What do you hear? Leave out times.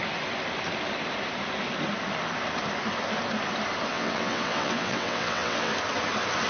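Model trains running on the layout: locomotive and coaches rolling over the track with a steady rumble and clickety-clack of wheels over rail joints.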